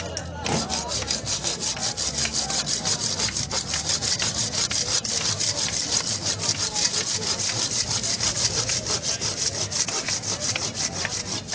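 Hand saw cutting through a cow's horn: quick, steady back-and-forth strokes, several a second, starting about half a second in.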